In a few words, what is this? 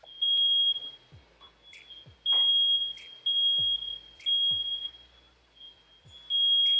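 smoke alarm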